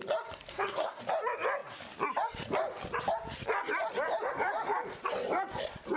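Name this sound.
dog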